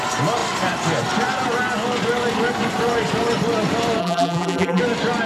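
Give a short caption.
A male announcer talking continuously as he calls a chuckwagon race, over a steady background noise.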